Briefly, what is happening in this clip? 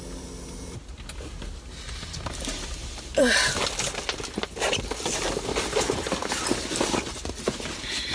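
A backpack and handbag being handled and pulled on inside a car: straps and fabric rustling.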